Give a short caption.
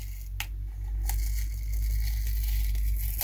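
A Teflon mouse-skate sticker is being peeled off a plastic mouse base with a knife blade.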